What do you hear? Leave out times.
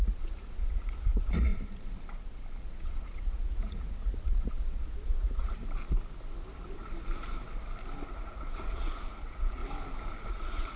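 Electric efoil board's motor running with a steady whine, over low buffeting of wind and water against the microphone, with a few sharp knocks.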